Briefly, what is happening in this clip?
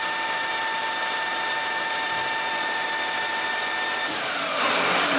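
Metal-working lathe spindle speeding up with a rising whine.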